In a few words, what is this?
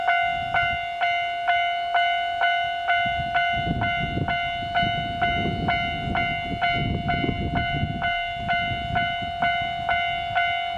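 crossing bell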